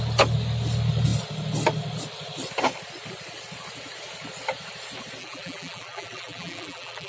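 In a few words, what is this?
knife scraping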